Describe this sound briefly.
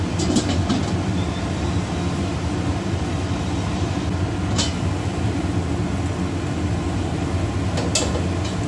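Wok spatula scraping and knocking against a wok while stirring simmering tofu, tomato and mushroom in broth.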